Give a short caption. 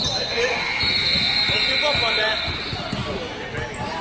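Basketball game in a large gym: the ball bouncing on the hardwood court and players moving about, over voices from players and spectators, with a few short high-pitched tones.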